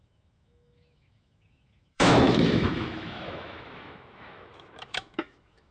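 A single rifle shot from a 6.5 Creedmoor bolt-action rifle with a Defiance anTI action and a 22-inch Proof Research carbon-fibre barrel, a little over two seconds in, its report echoing and dying away over about two seconds. Near the end, a few sharp metallic clicks of the bolt being worked.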